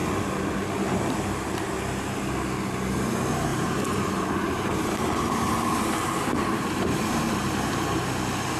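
Volkswagen Touareg SUV engine running steadily at low revs as it crawls over a rocky track, with a couple of short knocks near the end.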